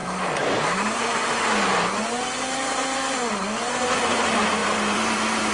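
Maharaja Whiteline Desire mixer grinder running, pureeing blanched spinach with paneer and water. The motor's pitch dips and recovers several times as the load shifts, then steadies and winds down to a stop near the end.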